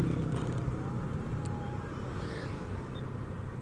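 Honda Vario 125 scooter's single-cylinder engine running at a steady cruise with road noise while riding; the engine note eases a little over the first couple of seconds.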